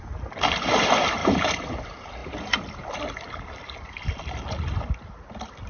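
Water splashing and sloshing around a Rebel Ilaga sea kayak as it capsizes and is rolled back upright, with a louder splash about half a second in and a few small knocks. Wind rumbles on the microphone.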